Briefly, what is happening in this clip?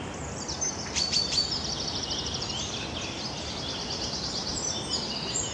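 Several songbirds singing at once in spring woodland, with overlapping rapid trills and chirps, over a steady background rush.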